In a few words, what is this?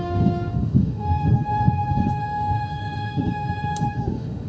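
train horn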